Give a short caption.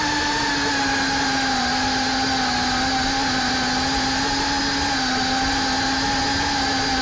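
Drone electric motors and propellers whining at a nearly steady throttle.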